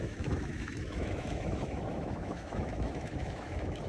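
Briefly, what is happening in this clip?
Steady wind rumbling and buffeting on the microphone of a mountain bike under way on a dirt track, with the bike's rolling noise mixed in.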